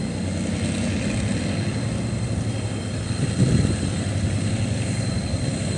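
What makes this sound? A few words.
engine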